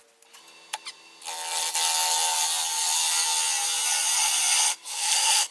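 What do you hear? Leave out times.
Bowl gouge cutting into a spalted sugar maple bowl spinning on a wood lathe.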